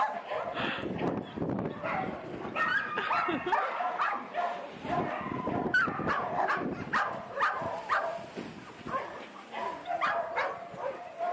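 Dogs barking and yipping during play, in many short calls one after another.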